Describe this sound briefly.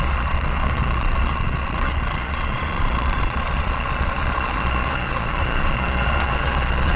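Motorcycle engine running at a steady cruise on a dirt road, under a heavy, continuous rumble of wind and road noise on the bike-mounted camera's microphone.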